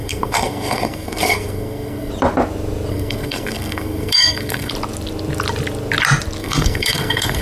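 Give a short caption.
A steel spoon clinking and scraping against a glass bowl as raw mutton pieces are stirred into a spice and ginger-garlic marinade.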